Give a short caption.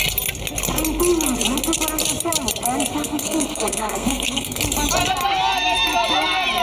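People's voices talking throughout.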